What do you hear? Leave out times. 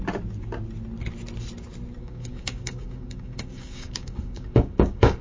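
Clear hard plastic card holder being handled as a trading card is fitted into it: light rustling and ticks.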